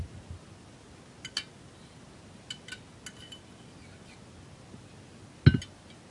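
Rice being knocked out of a saucepan onto a china plate: scattered light metallic clinks and taps against the pan and plate, with one heavier knock about five and a half seconds in.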